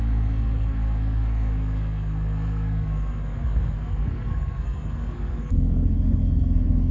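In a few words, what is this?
car exhaust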